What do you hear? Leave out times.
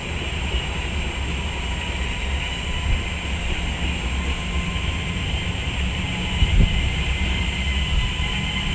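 Rhaetian Railway passenger train running around the tight curve of the Brusio spiral viaduct, its wheels squealing in steady high tones over a low rumble.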